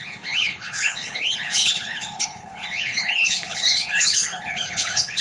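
A roomful of caged cockatiels chirping and squawking over one another in a dense, unbroken chatter of short calls, with a lower wavering whistle running underneath much of it.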